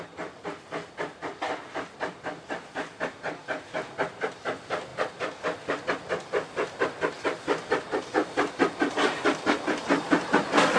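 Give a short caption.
Two narrow-gauge Great Western 2-6-2 tank steam locomotives working double-headed, their rhythmic chuffing exhaust beats growing steadily louder as the train approaches.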